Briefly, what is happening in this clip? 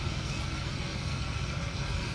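Steady low, engine-like mechanical hum in the background, with a few soft knocks scattered through it.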